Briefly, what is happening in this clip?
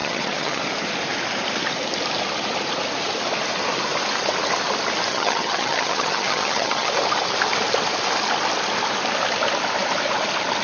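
Steady background hiss with no distinct events.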